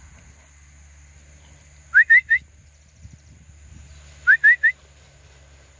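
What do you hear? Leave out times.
Wild birds calling.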